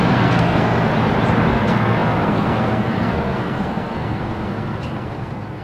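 Outdoor park ambience: a steady background hiss with a few faint distant sounds, slowly fading out toward silence.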